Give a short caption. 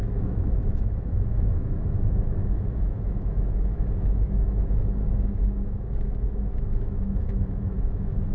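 A car driving, its engine and tyres making a steady low rumble as heard by an in-car camera.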